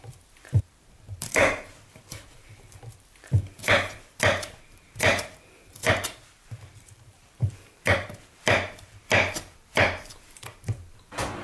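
Knife chopping on a chopping board: about fifteen sharp, uneven strikes, some in quick pairs. Near the end a steady rushing noise comes in.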